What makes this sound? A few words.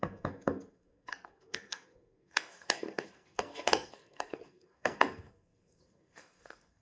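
ink pad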